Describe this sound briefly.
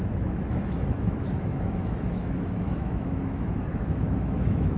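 Low, steady engine rumble of an approaching coast guard patrol vessel, heard across open water.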